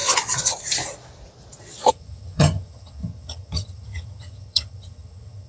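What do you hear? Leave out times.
Handling noises of a bolt being worked out by hand from the ignition coil bracket in a car's engine bay.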